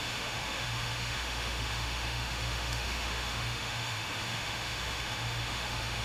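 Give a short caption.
Steady rushing roar of water pumped up the slope of a FlowRider sheet-wave surf machine, with a constant low hum underneath.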